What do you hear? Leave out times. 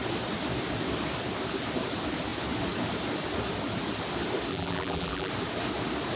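A small waterfall pouring into a forest stream pool, making a steady rush of water.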